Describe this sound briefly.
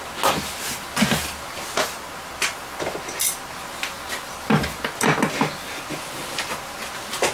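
Irregular clicks, taps and knocks of hands handling a hard plastic polyethylene water tank and a small metal fitting.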